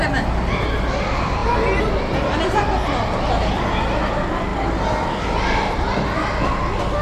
Divadlo v Dlouhé
school children leaving the theater performance in the passage.